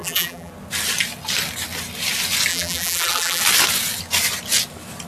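Close-miked wet, squishy food-handling sounds from fingers working saucy food, a soft rustling stretch that is loudest in the middle.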